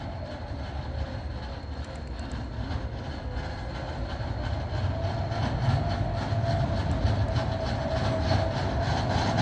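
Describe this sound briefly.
Electric low-floor tram approaching along street tracks.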